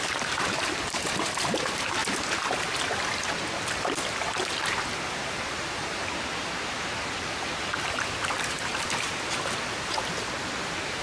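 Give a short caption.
Water splashing in a shallow beaver pond as a hooked brook trout is played and netted: irregular bursts of splashes in two spells, the first longer.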